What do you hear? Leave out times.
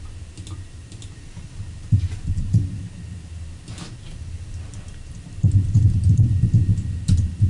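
Computer keyboard being typed on.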